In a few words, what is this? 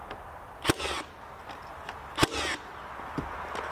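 nail gun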